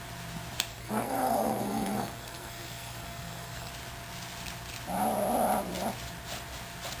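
Eight-week-old F3B Savannah kitten growling twice, each growl about a second long with a wavering pitch, while it holds a feather wand toy in its mouth: a possessive play growl over caught prey.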